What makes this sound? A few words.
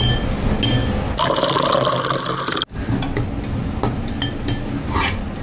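glass bowl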